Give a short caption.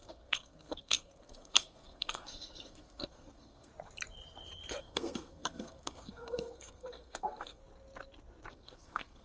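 Close-miked mouth sounds of a person chewing sticky rice and smoked pork: a run of short wet clicks and smacks.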